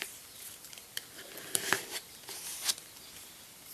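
Plastic card scraping nail polish across a metal nail-stamping plate: about half a dozen short scrapes and clicks, the loudest about two seconds in.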